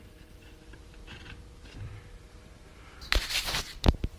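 Handling of a wooden pen frame and plywood door: faint rustling, then a short scraping rush about three seconds in, followed by two sharp knocks, the loudest sounds.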